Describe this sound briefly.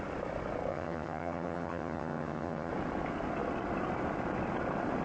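Quicksilver ultralight's engine running at low throttle on the final approach to landing, with wind rushing past the open seat. A steady, even sound.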